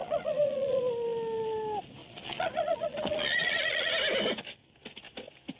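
Horse whinnying: wavering calls that fall in pitch, the loudest about three and a half seconds in, followed by a few light clicks.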